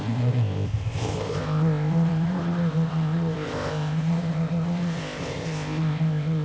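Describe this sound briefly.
Honda Titan 150 single-cylinder four-stroke motorcycle engine powering a mini jet boat under way.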